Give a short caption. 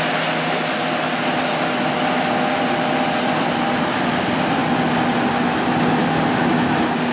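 John Deere S690 combines running steadily under load while harvesting wheat: a constant drone of diesel engine and threshing machinery with several steady hum tones.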